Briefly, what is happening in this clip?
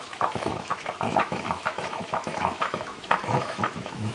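French bulldog licking peanut butter off a silicone lick mat: a quick, irregular run of licks and tongue smacks.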